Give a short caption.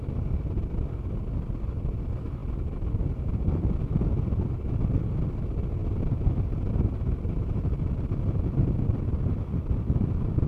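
Honda NC 750X motorcycle under way: a steady low rumble of its parallel-twin engine blended with wind and road noise on the bike's camera microphone.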